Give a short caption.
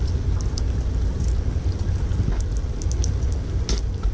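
Rain falling on and around the camera: a steady low rumble with many scattered sharp ticks of drops striking it.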